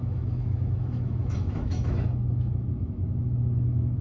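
The side doors of a Nippon Sharyo 6200-series bi-level gallery coach slide shut, with a couple of sharp knocks around one and a half to two seconds in as they close. A steady low hum from the stopped train runs underneath.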